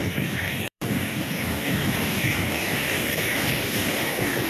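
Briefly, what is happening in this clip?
Sea waves washing and breaking against a rocky shore, with wind buffeting the microphone.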